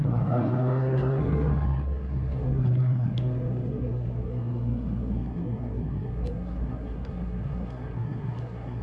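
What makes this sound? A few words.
vehicle engine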